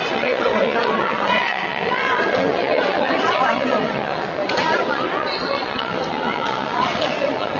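Indistinct chatter of many voices at once, echoing in a large sports hall, with a few short sharp taps among it.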